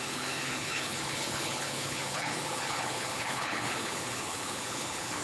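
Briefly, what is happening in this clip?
Wood-Mizer WM3500 band sawmill running steadily as its blade cuts lengthwise through a log.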